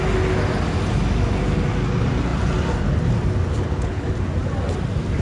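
Street traffic: a steady wash of car and road noise, swelling slightly as vehicles pass.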